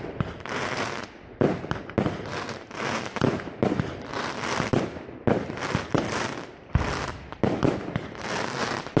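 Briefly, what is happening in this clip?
Fireworks display.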